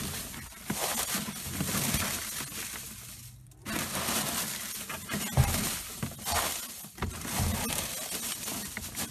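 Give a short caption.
Dry mustard seed pods and stalks crackling and crunching as gloved hands crush and break them apart, threshing out the seeds.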